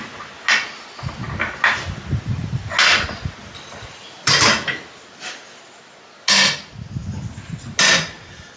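Click-type torque wrench clicking off again and again as it is pulled against the weighted beam of a torque tester: about eight sharp clicks, one to two seconds apart. Each click is the wrench releasing at its set torque of 310 just as the beam lifts, showing that it is calibrated correctly.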